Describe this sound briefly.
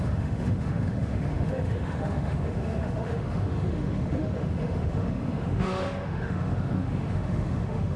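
Engines of classic cars running steadily and low-pitched as they drive slowly past.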